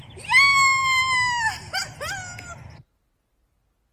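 A dog gives one long high-pitched whine, rising at the start and falling away at the end, then three short falling yelps, over a low steady rumble. The sound cuts off abruptly about three seconds in.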